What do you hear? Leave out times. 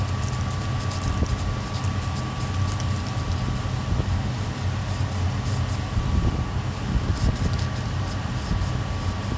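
Aerosol can of black enamel paint spraying in short hissing bursts, over a steady low mechanical hum with a faint constant whine.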